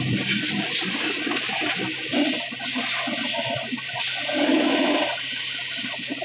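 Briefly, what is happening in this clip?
Water from a hose rushing through a genset radiator being flushed out, pouring and splashing onto the floor, a steady hiss throughout. The radiator is clogged with rust.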